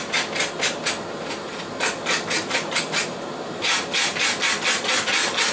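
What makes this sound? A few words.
scraping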